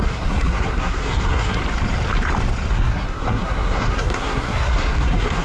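Steady low rumble of wind and boat noise on a fishing boat at sea, with a few faint clicks.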